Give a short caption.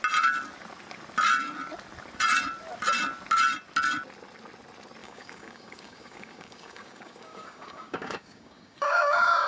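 Steady hiss of a pot steaming on the fire.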